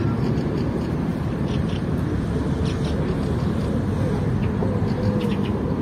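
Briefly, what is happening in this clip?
Small birds chirping in short calls now and then over a steady low rumble.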